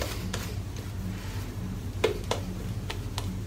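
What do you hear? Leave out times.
Shaving brush being worked over a lathered face.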